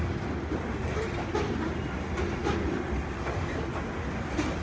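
Loaded coal hopper cars of a freight train rolling past: a steady rumble and rattle of steel wheels on rail, with a few sharp clicks as wheels cross the rail joints.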